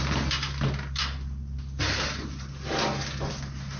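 Hand truck loaded with a wood stove rolling over a concrete floor, with a rumble and a few short knocks from the load, over a steady low hum.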